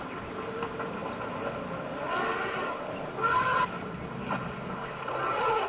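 African elephant herd stampeding out of a waterhole in panic, several elephants trumpeting in alarm, with the loudest blast about three and a half seconds in. Underneath runs the steady noise of the herd running through mud and dust.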